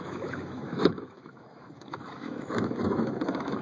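Paddler settling into a plastic Old Town Predator 13 fishing kayak: a sharp knock against the hull about a second in, then a paddle dipping and splashing in the water during the last second or so.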